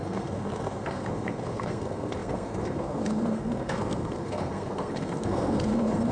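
Minced catfish deep-frying into a fluffy, crispy pla duk fu raft in a wok of hot oil: a steady sizzle full of small crackles and pops as the oil bubbles through the fish.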